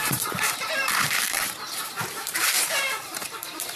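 Green corn husks rustling and tearing as they are stripped and cut with a knife on a wooden chopping board, with a few taps of the knife on the board. Chickens cluck about a second in and again near three seconds.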